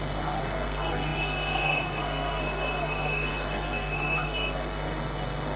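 Distant city street ambience with a steady electrical hum underneath; a thin, steady high tone sounds from about a second in until near the end.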